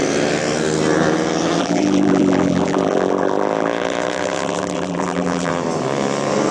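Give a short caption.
150 cc race motorcycles running through a corner.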